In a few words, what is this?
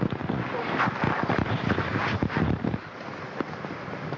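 wind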